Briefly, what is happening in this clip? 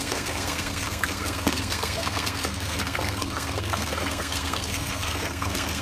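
Garden water fountain trickling and splashing steadily, with a steady low hum underneath.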